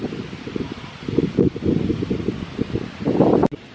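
Wind buffeting the microphone in uneven gusts, with some rustling; the sound cuts off suddenly near the end.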